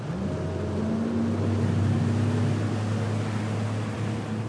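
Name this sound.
outboard motor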